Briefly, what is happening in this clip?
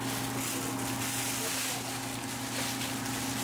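A metal tray of dough slid and clattered into a noodle machine's press drawer.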